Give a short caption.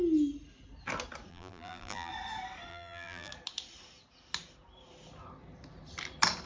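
Plastic Lego bricks clicking and tapping against each other and a metal tin tray, a few sharp separate clicks.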